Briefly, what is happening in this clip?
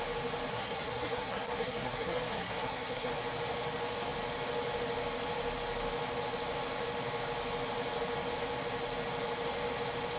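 Steady background hiss with a constant hum, the recording's noise floor between spoken remarks, with faint short ticks here and there.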